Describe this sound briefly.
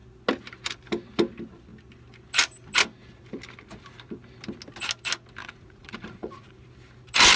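Small hand ratchet clicking in short strokes, with metal tools clinking, as nuts are worked loose.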